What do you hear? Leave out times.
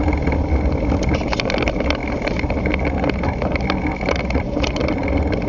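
Mountain bike riding along a paved road, heard through a camera mounted on the bike: a steady low rumble of wind and tyres on the microphone.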